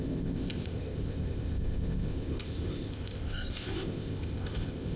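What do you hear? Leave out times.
Interior running noise of a Class 172 diesel multiple unit on the move.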